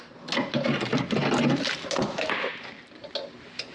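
A hand tool clicking, knocking and scraping against a metal box cover, a quick run of sharp clicks over the first two and a half seconds, then only a few scattered taps.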